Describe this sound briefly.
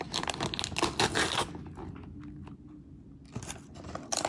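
Christmas wrapping paper being torn and crinkled by hand.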